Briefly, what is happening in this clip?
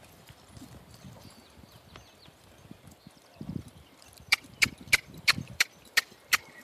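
A saddled horse worked on longlines.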